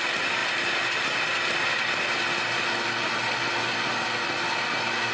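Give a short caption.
Kirk-Rudy mail-processing machine running, its belt conveyors and feed mechanisms carrying printed mail pieces with a steady mechanical whir and a constant low hum.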